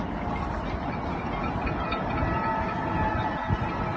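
Steady low rumble of city ambience, distant traffic noise heard from high above the streets, with a brief thump near the end.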